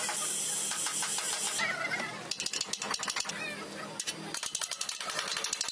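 Gas torch hissing steadily as solder is run along the brass top tank of an old copper-core radiator. About one and a half seconds in it stops and gives way to rapid metal-on-metal tapping, several strikes half a second in two runs, as a rod set in the tank's filler-neck opening is hammered.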